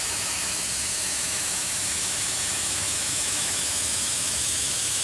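Badger airbrush spraying paint: a steady, unbroken hiss of air from the nozzle.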